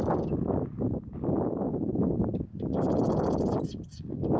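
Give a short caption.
Birds in the lakeside reeds giving harsh, high, rattling calls in three short bursts.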